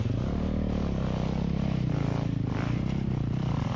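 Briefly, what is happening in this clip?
Dirt bike engine running under load on a trail, its pitch rising and falling with the throttle.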